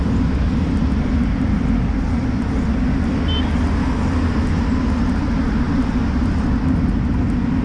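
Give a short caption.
Steady low rumble of wind and road noise on a bicycle-mounted camera's microphone while riding through city traffic, with cars around.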